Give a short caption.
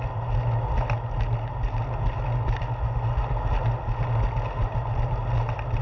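Steady low rumble of wind and ride vibration on a handlebar-mounted GoPro Hero 4 as a bicycle rolls along a concrete path, with light scattered ticks.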